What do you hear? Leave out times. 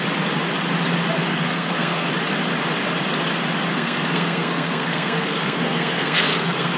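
Large aquarium's water circulation running: a steady hiss and trickle of moving water.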